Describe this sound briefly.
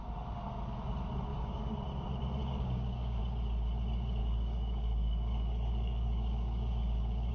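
Exhaust of a stock Ford 460 big-block V8 with Hedman headers and dual 2-1/2" pipes through Thrush Welded mufflers, heard from under the moving truck: a steady engine drone with road noise.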